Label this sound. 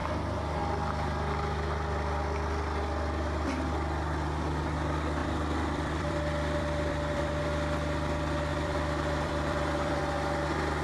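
skid-steer engine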